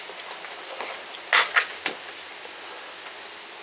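Blitz chess move with wooden pieces: a piece is set down on the board and the chess clock is pressed, giving three sharp clicks within about half a second, the first the loudest, about one and a half seconds in.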